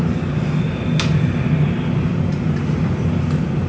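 Steady low hum of a small cabin room, with a single light click about a second in.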